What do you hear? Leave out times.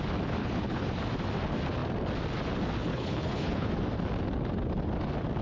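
Freefall wind rushing hard over the camera's microphone, a loud steady roar with brief brighter hissy gusts a few times.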